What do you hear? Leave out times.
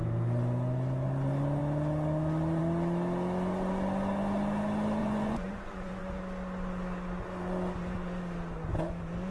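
First-generation Mazda Roadster's four-cylinder engine driven hard on a circuit, heard from the open cockpit with wind noise.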